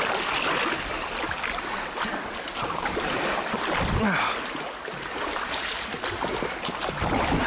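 Kayak paddling on a fast river: paddle strokes splashing and water rushing along the hull, with wind on the microphone. The splashing swells about every three to four seconds, loudest about four seconds in.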